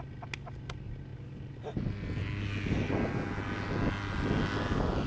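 A paramotor's engine and propeller running steadily, with a short laugh at the start. About one and a half seconds in, the sound jumps louder and rougher, with a steady low drone.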